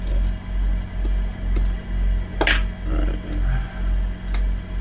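A steady low hum that swells and fades about twice a second, with one sharp click about two and a half seconds in and a few faint ticks: small metal tools and parts being handled on an opened iPhone 6.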